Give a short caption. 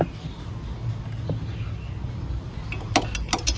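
Scattered metallic clicks and clinks of hand tools, a small ratchet with extension and socket, being worked against metal under a scooter, over a steady low rumble.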